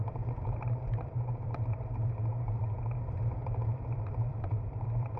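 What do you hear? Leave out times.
Steady low rumble and wind noise picked up by a handlebar-mounted GoPro Hero 4 on a moving bicycle: tyre and road vibration carried through the mount, with a few knocks from bumps in the road.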